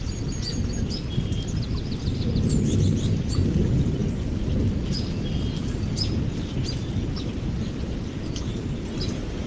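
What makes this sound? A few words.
rain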